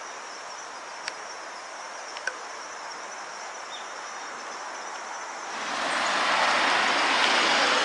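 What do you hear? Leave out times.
Steady high-pitched insect chorus with a few faint clicks.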